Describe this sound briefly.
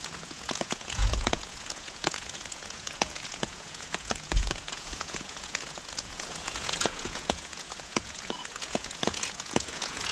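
Steady rain falling, with many individual drops ticking sharply close to the microphone over a constant hiss of rain.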